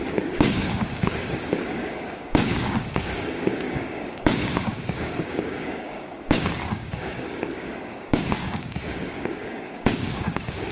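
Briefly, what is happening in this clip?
A 118-shot, 30 mm fireworks compound cake firing.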